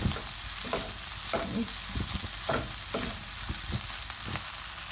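Egg fried rice sizzling in a nonstick wok while two wooden spatulas toss and stir it. Irregular knocks and scrapes of the spatulas against the pan come over a steady high sizzle.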